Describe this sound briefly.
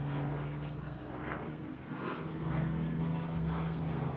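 Hawker Hurricane's Rolls-Royce Merlin V12 engine running hard as the fighter flies aerobatics overhead. Its pitch and loudness rise and fall with the manoeuvres.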